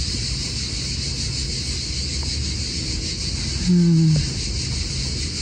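Steady outdoor chorus of insects, a continuous high shimmering drone. About four seconds in, a brief low hum-like voice sound.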